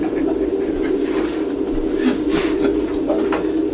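A steady low hum with scattered faint clicks and rustles.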